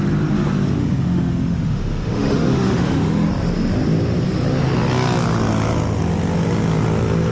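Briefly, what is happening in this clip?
Small single-cylinder pit bike engine heard from on board, revving up as it accelerates and dropping back as it slows, several times over, at high revs throughout.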